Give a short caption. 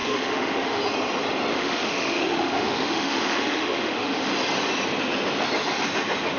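Double-stack intermodal container cars rolling past close by: a steady rush of steel wheels on rail with repeated clickety-clack over the rail joints and a faint high wheel squeal at times.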